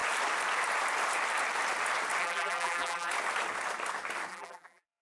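Audience applauding steadily after a talk, cutting off abruptly about four and a half seconds in.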